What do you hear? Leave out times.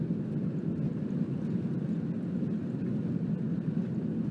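Jet airliner cabin noise in flight: a steady, deep rush of engine and airflow sound that stays even throughout.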